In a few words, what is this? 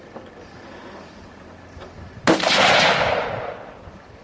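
rifle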